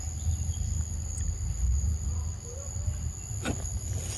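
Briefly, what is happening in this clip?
Outdoor insect chorus: a steady high-pitched drone of crickets or cicadas over a low rumble, with a few faint short bird-like calls.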